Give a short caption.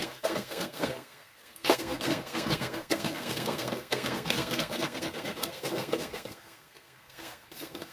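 Soapy clothing scrubbed by hand against the ridged washboard of a concrete laundry sink: wet rubbing and squishing in stretches, with quieter pauses in between.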